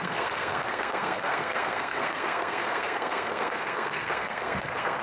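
Audience clapping steadily, tailing off near the end.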